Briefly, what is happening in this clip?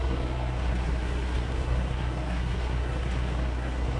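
Engine idling steadily with a deep, even hum, with a few faint clicks over it.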